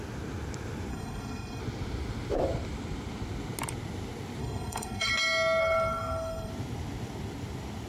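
A steady hiss, with a dull knock, a few sharp clicks, and then a strike that rings on with a bell-like tone for about a second and a half.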